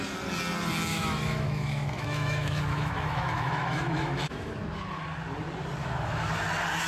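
2-litre banger race cars' engines revving hard and unevenly, rising and falling, with tyres skidding on tarmac as the cars push against each other in a destruction derby.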